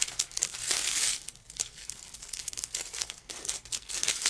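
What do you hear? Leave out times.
Bowman baseball trading cards thumbed through by hand.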